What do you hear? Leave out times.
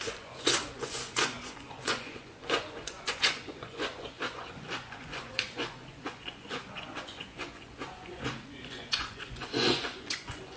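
Crunchy chewing of raw fresh vegetables.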